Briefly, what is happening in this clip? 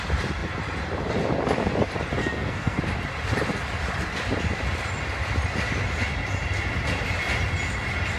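Freight train of covered goods wagons rolling steadily past.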